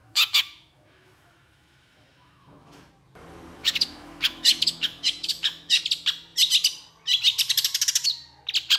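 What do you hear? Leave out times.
Long-tailed shrike (pentet) singing in agitated, rapid runs of harsh, chattering notes.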